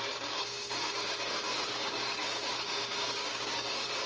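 Steady hiss of static with a faint low hum underneath, dipping briefly about half a second in.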